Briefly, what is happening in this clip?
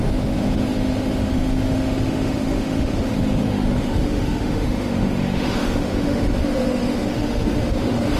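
Motorcycle engine heard from the rider's seat while riding.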